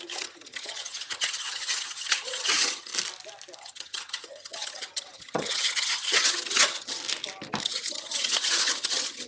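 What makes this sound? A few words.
pack wrapper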